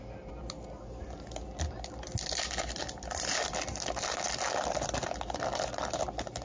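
Foil wrapper of a 2018 Topps Chrome card pack being crinkled and torn open by hand: a dense crackling rustle that starts about two seconds in, is loudest in the middle, and thins to a few small crinkles near the end.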